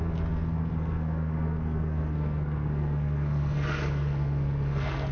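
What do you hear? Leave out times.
Car engine and road noise at highway speed, heard inside the cabin.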